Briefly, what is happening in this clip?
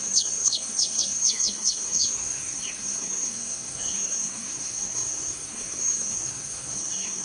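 Wild birds calling in runs of quick, high, downward-sweeping chirps, in several bursts, over a steady high-pitched insect drone that pulses evenly.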